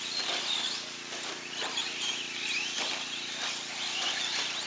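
Radio-controlled 4x4 short course trucks racing on dirt: their motors whine, rising and falling in pitch as they speed up and slow down, with scattered short clacks, over a steady low hum.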